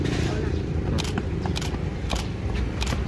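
Steady low rumble of a motor scooter engine idling, with a few short sharp scrapes or clicks over it.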